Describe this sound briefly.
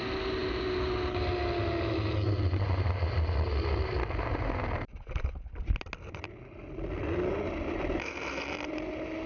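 Zip line trolley pulleys running along the steel cable, giving a whine that rises in pitch as the rider picks up speed and falls as they slow.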